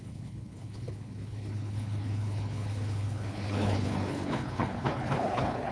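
A motor runs with a steady low hum that grows louder in the second half, with scattered clicks and scrapes from a knife working an eel on a wooden chopping block.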